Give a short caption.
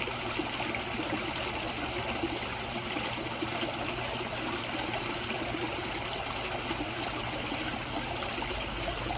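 Water trickling and splashing steadily into a koi pond.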